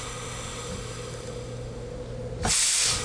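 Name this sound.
compressed air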